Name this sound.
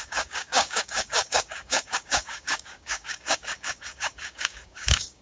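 hand saw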